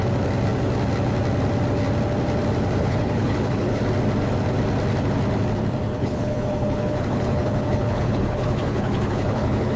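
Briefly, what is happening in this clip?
Semi truck's diesel engine and tyre noise heard inside the cab while cruising on the highway, steady throughout, with a whine that climbs slowly in pitch as the truck gathers speed.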